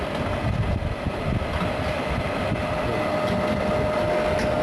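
The electric gear motor and worm gearbox of a continuous fryer running, driving its stainless-steel mesh-belt conveyor. It makes a steady mechanical hum with a thin whine that grows slightly louder.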